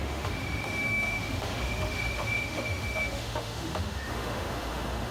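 The Voladores' cane flute holds one long high note for about three seconds and then stops, with light evenly spaced drum taps, over low wind rumble on the microphone.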